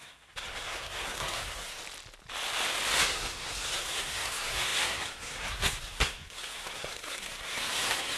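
Close rustling and crackling as the moss covering of a primitive ground cooler is pulled away and its contents handled, with a couple of sharper snaps about six seconds in.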